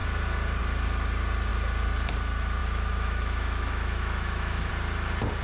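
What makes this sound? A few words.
mallet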